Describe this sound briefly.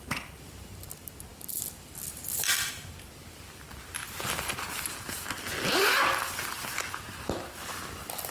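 Close-up handling of slime-making packaging: a plastic slime container being opened, a zippered fabric pouch being unzipped and small plastic tubes and packets being handled.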